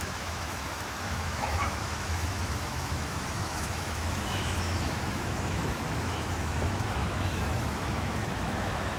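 Steady low rumble of city street traffic, with a few faint short high sounds on top.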